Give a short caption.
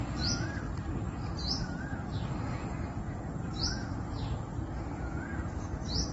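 Birds calling over and over.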